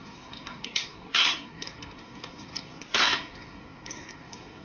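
Two loud, sharp knocks about two seconds apart, with a few faint ticks between, as hard toys are handled and set down.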